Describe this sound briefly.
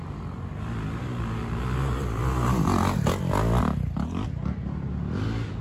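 Dirt bike engines revving hard on a steep hill climb, the pitch rising and falling again and again with the throttle, with several louder surges as bikes pass close.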